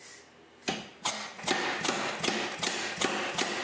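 KZ100 air-powered forging hammer striking a hot steel leaf blank in a texturing die. Two single blows about half a second in, then a steady run of rapid blows, about two and a half to three a second. A few soft puffs of hiss come before the first blow.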